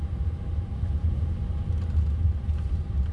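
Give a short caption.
Car driving, with the steady low rumble of engine and tyres on the road.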